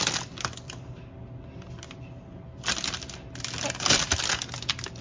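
Thin plastic food wrapper crinkling and rustling as it is handled. It comes in short crackly bursts near the start, again about three seconds in, and through the last second and a half.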